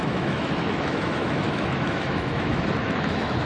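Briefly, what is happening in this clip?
Boeing 787 Dreamliner's Rolls-Royce Trent 1000 jet engines running steadily as the airliner lands.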